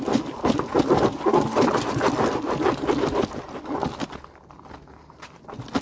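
Loose gravel and stones crunching and clattering as the e-bike is taken down a rocky trail, a quick run of clicks and rattles. It goes quieter for about a second past the middle, then picks up again.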